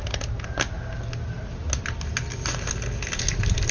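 Plastic fish-shipping bags being handled and opened in water: crinkling plastic and irregular small clicks, thickest in the second half.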